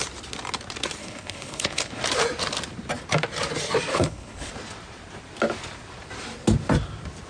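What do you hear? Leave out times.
Plastic zip bag crinkling as it is handled, with scattered light clicks. Later come a few sharp knocks and taps, two close together, as objects are moved about on a workbench.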